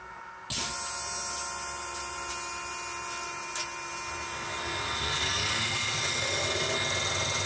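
Diesel injector test bench starting its test: a sharp click about half a second in, then the bench's pump drive running steadily. From about four and a half seconds in it grows louder with a rising whine as it spins up to build pressure for a back-pressure build test on a Bosch piezo injector.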